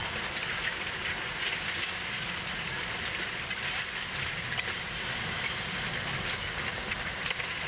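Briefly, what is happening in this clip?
Category 4 hurricane winds rushing steadily and loudly between buildings, with scattered sharp clicks and knocks of flying debris throughout.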